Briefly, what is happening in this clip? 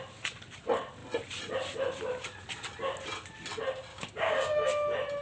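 Puppies eating together from a shared bowl.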